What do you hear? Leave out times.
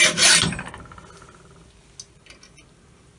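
Hand hacksaw cutting through a small steel key held in a bench vise.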